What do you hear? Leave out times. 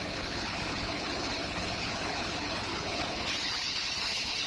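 Homemade circular table saw running steadily on its drive engine, the big blade ripping boards lengthwise into rafters.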